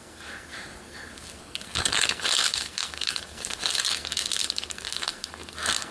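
Disposable plastic piping bag crinkling as it is handled and squeezed: a quick run of rustles starting about one and a half seconds in and lasting about four seconds.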